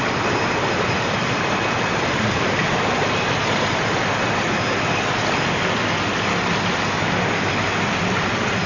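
Steady rushing and splashing of aerated, circulating water in live-fish holding tanks.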